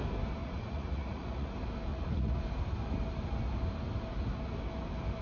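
Sotetsu 8000 series electric train heard from inside the passenger car, rolling slowly along a station platform as it comes in to stop. The sound is a steady low rumble of wheels and running gear, with a faint steady hum.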